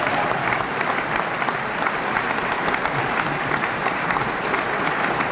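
A large audience applauding steadily, many hands clapping together in a dense, even patter.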